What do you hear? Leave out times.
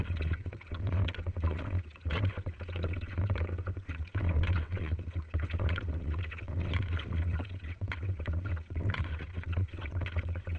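Wind buffeting the microphone of a camera on a kayak's bow as a steady low rumble, with water splashing and slapping irregularly against the kayak's hull on choppy lake water.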